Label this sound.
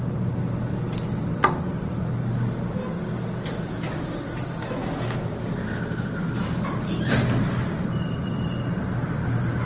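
elevator door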